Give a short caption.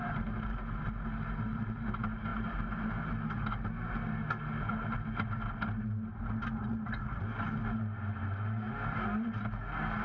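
Rally car's engine running hard at speed, heard from inside the roll-caged cabin, with many sharp clicks and knocks over the engine noise.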